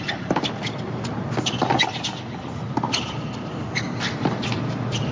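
Tennis rally on a hard court: a quick series of sharp pops as the ball is struck by the rackets and bounces on the court, roughly one a second.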